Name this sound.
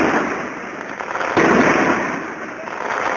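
fireworks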